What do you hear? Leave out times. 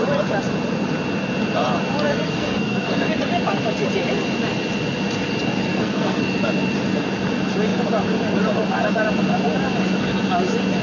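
Embraer 170's General Electric CF34-8E turbofans running at idle thrust as the jet taxis, heard inside the cabin: a steady low hum with a thin high whine over it, and indistinct passenger chatter.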